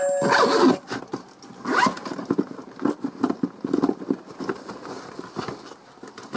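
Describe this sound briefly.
Handling noise from a soft leather shoulder bag: irregular rubbing and clicking as it is opened and turned, with noisy stretches of zips being pulled.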